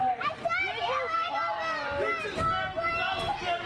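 A wrestling crowd with many children among them, many voices yelling and chattering at once.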